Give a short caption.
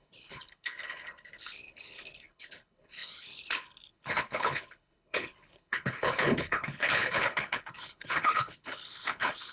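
Aviation tin snips cutting galvanized sheet-steel cable trunking: a run of sharp, irregular metallic snips and crunches as the blades bite and close through the metal.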